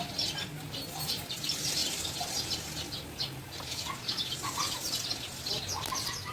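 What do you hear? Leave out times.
Cloth rag rubbing over a scooter's plastic and metal body in short, scratchy wiping strokes.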